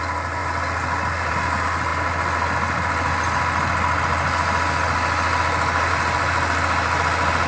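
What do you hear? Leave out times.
New Holland TS115 tractor engine running steadily under load while it pulls a power harrow through the soil.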